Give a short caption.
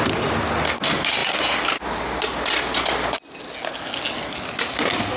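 Skateboard wheels rolling on concrete, with several sharp clacks of the board being popped and landing. The sound changes abruptly a couple of times between shots.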